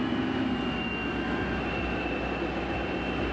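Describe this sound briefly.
Supercharged 5.0 Coyote V8 of a Ford Mustang GT idling steadily.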